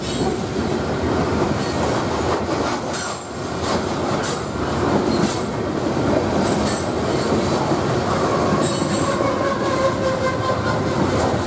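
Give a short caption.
Covered hopper cars of a long freight grain train rolling past close by: a steady loud rumble and clatter of steel wheels on rail, with thin wheel squeals rising out of it now and then.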